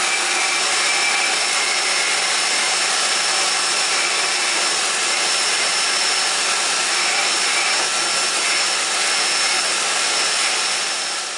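Vacuum cleaner running through a homemade cyclone separator: a steady rushing of air with a faint high whine, fading out near the end.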